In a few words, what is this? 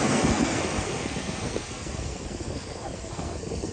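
ocean waves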